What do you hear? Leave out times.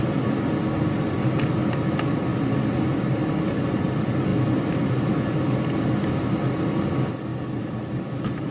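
Steady fan-like machine hum in a kitchen.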